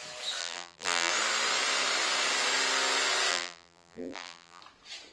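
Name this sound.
power tool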